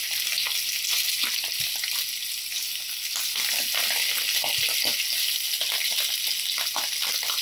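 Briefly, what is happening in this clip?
Beef short ribs searing in hot fat in a stainless steel pan: steady sizzling with crackling pops.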